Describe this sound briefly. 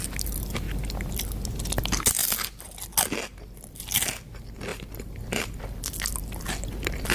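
Close-miked eating of crunchy food: bites and chewing, with many sharp crunches throughout.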